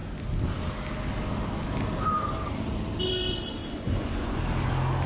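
Road traffic heard from a bicycle over a steady rush of wind on the microphone. A car horn gives one short beep about three seconds in, and a car engine runs close by from about four seconds on.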